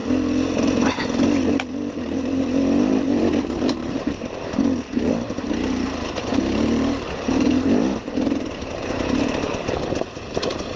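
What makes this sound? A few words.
dirt bike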